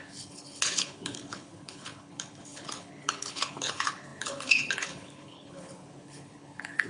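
A small glass bowl and a wooden spoon knocking and scraping against a glass dish as powdered sugar is tipped and scraped out onto roasted finger-millet flour. The sound is a scatter of light, irregular clinks and taps.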